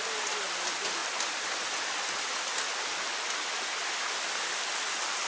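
Shallow rocky stream rushing and splashing over boulders, a steady hiss of running water that cuts off abruptly near the end.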